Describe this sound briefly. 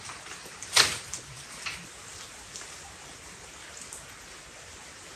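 Sharp knocks as chestnuts are beaten from the tree with a long pole.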